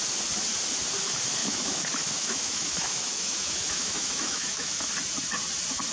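Beef burger patty frying without oil in a small nonstick camping pan on a portable butane stove: a steady sizzling hiss with scattered small crackles and the scrape of a wooden spatula. The meat is sticking to the dry pan.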